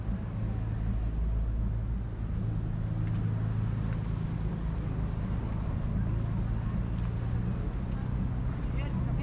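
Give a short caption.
Steady low engine drone, several low pitches held together, over a continuous outdoor hiss.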